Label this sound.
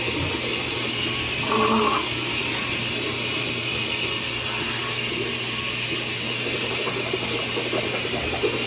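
motor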